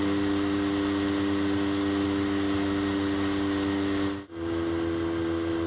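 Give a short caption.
Steady electrical hum over a faint hiss.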